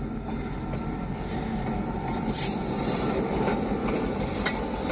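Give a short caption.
Passenger train passing close by: the diesel locomotive goes past and its coaches roll by with a steady rumble and occasional clicks of wheels over the rail joints.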